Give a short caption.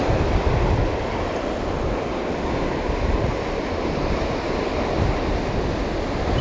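Small surf waves washing and swirling around the legs and onto the sand, with wind rushing on the microphone.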